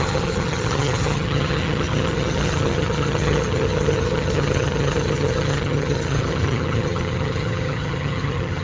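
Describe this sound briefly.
Mahindra 275 DI tractor's three-cylinder diesel engine running under load as it pulls a cultivator through soil.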